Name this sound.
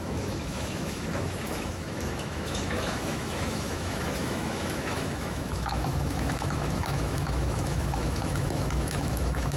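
frying oil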